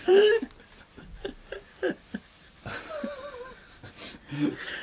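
A man laughing, stifled behind his hand, in short broken snatches of breath and voice.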